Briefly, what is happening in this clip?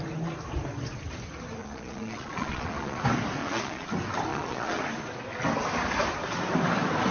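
Water lapping and trickling around a canoe as it is paddled.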